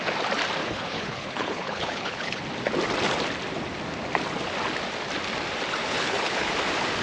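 Shallow seawater washing and lapping over a rock reef shelf, a steady rush with small splashes and clicks here and there.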